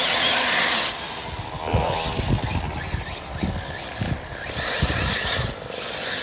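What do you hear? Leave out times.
Arrma Typhon 6S 1/8-scale RC buggy's brushless motor, on a 4S LiPo, whining up and down as the buggy speeds up and slows through thick grass.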